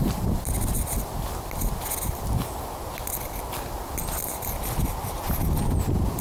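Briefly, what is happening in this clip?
Walking on a woodland footpath.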